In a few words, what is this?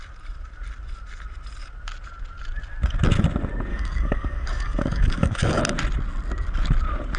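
wind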